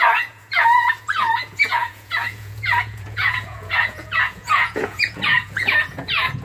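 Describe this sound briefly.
Beagle puppies yelping on a rabbit chase.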